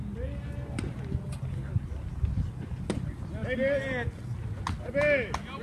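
A pitched baseball smacks once, sharply, into a catcher's leather mitt a little over two and a half seconds in. Two short shouted calls follow.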